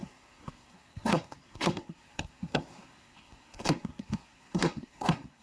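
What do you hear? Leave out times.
Large kitchen knife chopping peeled raw potatoes on a wooden cutting board: a series of sharp, irregular knocks as the blade strikes the board, sometimes in quick pairs.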